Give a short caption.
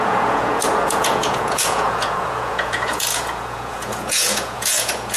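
Socket ratchet clicking in quick runs as an 8 mm socket turns out the bolts holding the ignition module, over a steady hiss.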